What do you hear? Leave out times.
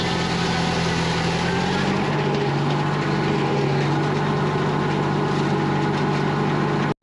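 Shop-built circular sawmill running under power.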